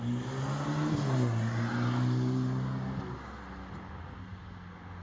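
Supercar engine accelerating hard past, its note rising about a second in and then holding, before fading as the car pulls away about three seconds in.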